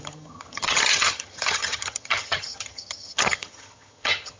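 Tarot cards being handled and shuffled: a string of short, dry card rustles and snaps, the busiest cluster about a second in.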